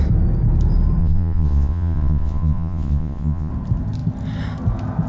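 Low, rumbling film sound-design drone with an irregular throbbing pulse in it, gradually getting quieter, with faint thin high tones drifting above it.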